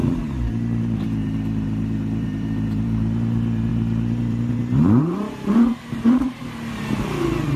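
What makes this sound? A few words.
car engine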